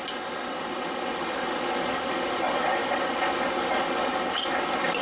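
Washi tape being handled and torn from its roll: a few short, sharp clicks and crackles, the clearest two near the end. Under them, a steady hum from a washing machine running in the background.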